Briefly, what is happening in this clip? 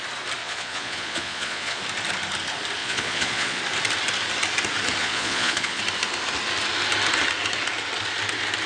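HO-scale model freight cars rolling past on the track: a steady rushing rattle of the wheels on the rails.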